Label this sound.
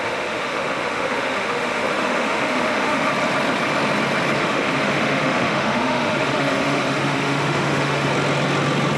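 sprayer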